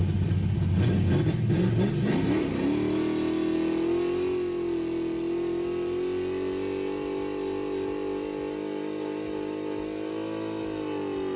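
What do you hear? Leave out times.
Stroked 408 cubic-inch Ford Windsor V8 running rough and choppy at low revs.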